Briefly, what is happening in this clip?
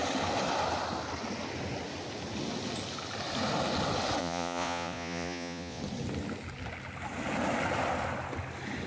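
Sea waves washing onto a beach.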